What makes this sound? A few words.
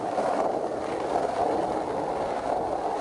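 skateboard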